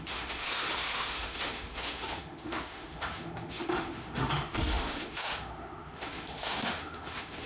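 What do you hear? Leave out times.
Plastic wrapping of individually wrapped cheese slices crinkling as the pack is opened and a slice is peeled free.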